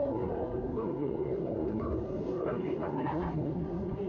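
Renfe series 450 double-deck electric commuter train running, heard from inside the carriage: a steady rumble of the wheels on the track.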